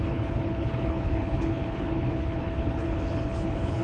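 A steady mechanical hum with a constant high whine held over a low rumble.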